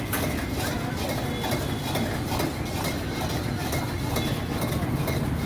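Busy street traffic noise, vehicle engines running steadily.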